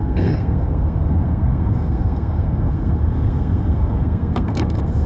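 Steady road and engine rumble inside a moving car's cabin, with a few short clicks about four and a half seconds in.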